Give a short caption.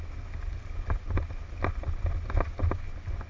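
Mountain bike descending a rough dirt trail at speed: wind buffets the camera microphone with a constant low rumble, and frequent knocks and rattles come from the bike over bumps and roots.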